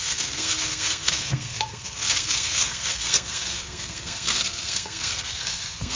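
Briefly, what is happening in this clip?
A plastic-bag-gloved hand rubbing marinade into a raw whole chicken in an aluminium pot: a steady run of crinkly plastic rustles with wet rubbing and squishing of the meat.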